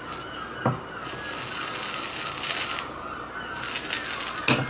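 Flux crackling and hissing under a soldering iron as a burnt SMD MOSFET is desoldered from a circuit board, in two long stretches, with two sharp knocks of the tweezers and board, about a second in and near the end.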